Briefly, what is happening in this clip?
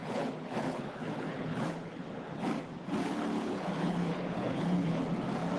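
Monster truck's supercharged V8 engine revving up and down again and again during a freestyle run, with sharp cracks here and there.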